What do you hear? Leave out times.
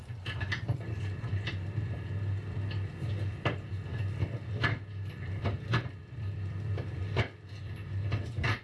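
Experimental noise from an electric guitar laid flat on a table and run through effects pedals: a steady low drone with irregular sharp clicks and scrapes struck over it.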